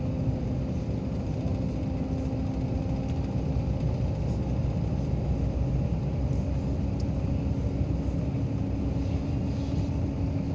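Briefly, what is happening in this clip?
Steady road and engine noise heard from inside a moving vehicle.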